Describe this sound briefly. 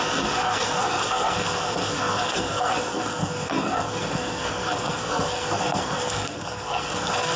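Ground onion paste sizzling as it fries in ghee in a nonstick kadai, stirred and scraped with a wooden spatula, with a few short knocks of utensils against the pan.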